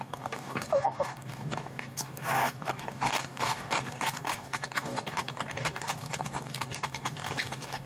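Close-miked chewing and lip smacking: a rapid, uneven run of wet mouth clicks, with a few scrapes of wooden chopsticks in a plastic tub.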